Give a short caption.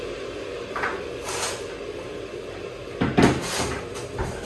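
A kitchen cupboard door being handled and moved against the base units: scattered knocks and clatters.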